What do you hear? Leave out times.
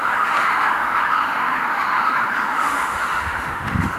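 A large flock of greater white-fronted geese calling together in a dense, unbroken chorus of honks.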